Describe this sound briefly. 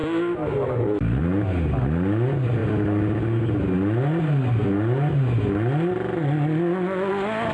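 MG Metro 6R4's 3.0-litre V6 rally engine held at a steady fast idle.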